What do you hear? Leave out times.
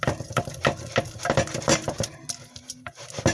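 Wooden spoon knocking and scraping against a glass mixing jug as butter is creamed by hand.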